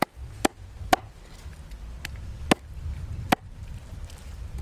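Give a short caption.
Cleaver chopping through a snake's body on a round wooden chopping block: dozens of sharp, irregular chops, some in quick runs of two or three.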